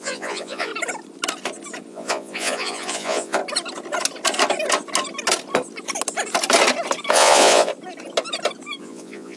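Scattered metal clicks, knocks and scrapes of hand work on a stripped-down tractor. About six and a half seconds in comes a loud scraping rush ending in a low thud as the large rear tractor wheel is worked off its hub.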